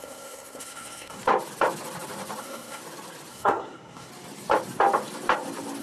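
Hand sanding of a car hood, a faint rubbing broken by six sharp knocks on the metal panel: two about 1.5 s in, one near the middle and three close together later on.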